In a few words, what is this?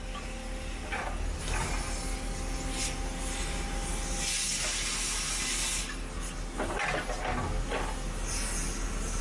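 hydraulic breaker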